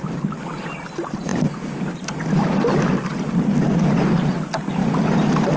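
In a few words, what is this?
kayak paddle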